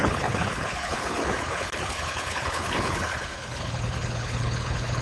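Zetor 7341 tractor's four-cylinder diesel engine running as the tractor drives along towing a feed mixer wagon. About three and a half seconds in, a steady low engine note strengthens and the sound grows a little louder.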